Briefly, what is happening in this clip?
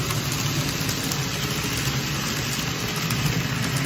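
Model trains running on exhibition layouts: a steady low rumble and hiss from the locomotives' motors and wheels on the track, with hall background noise.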